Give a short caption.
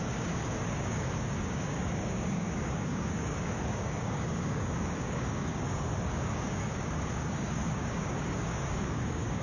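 Freefall wind rushing over a skydiver's helmet-camera microphone.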